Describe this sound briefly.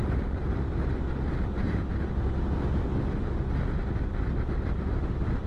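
Motorcycle running steadily at motorway speed, its engine hum mixed with steady wind rush on the onboard microphone.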